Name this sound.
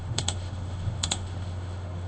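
computer clicks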